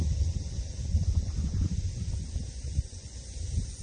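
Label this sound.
airplane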